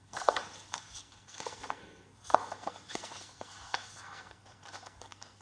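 Pages of a paper instruction booklet being turned by hand: a series of faint rustles and sharp paper flicks.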